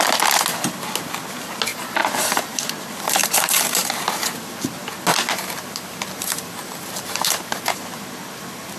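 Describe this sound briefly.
Crinkling and crackling of a thin foil-film card packet and the chip bag it is fixed to, as the packet is handled and torn open by hand.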